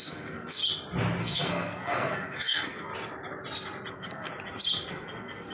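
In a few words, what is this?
chick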